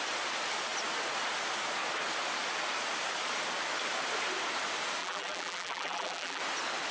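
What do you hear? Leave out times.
Rushing water of a small waterfall splashing into a rocky pool.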